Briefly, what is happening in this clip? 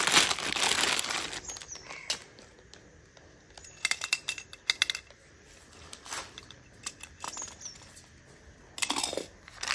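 Plastic film and bags crinkling as mixer-grinder jars and parts are handled and unwrapped.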